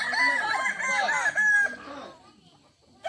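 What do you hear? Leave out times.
Several Kukuak Balenggek roosters crowing over one another: long crows broken into many short rising-and-falling notes.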